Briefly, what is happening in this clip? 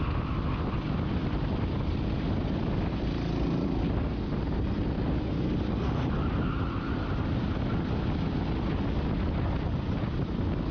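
Rental go-kart engine running hard through a racing lap, heard onboard with wind rushing over the microphone.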